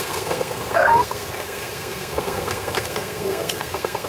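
A kitten gives one short, high mew about a second in, over light scratching and scuffling from kittens tussling.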